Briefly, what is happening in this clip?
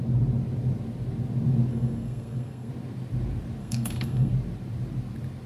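A steady low hum throughout.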